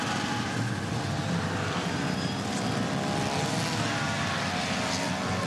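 Several two-stroke snowmobile engines running together without a break, one of them rising and falling in pitch about three and a half seconds in.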